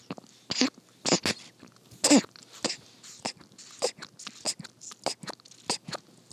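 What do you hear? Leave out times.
Newborn baby sucking on a bottle nipple, close up.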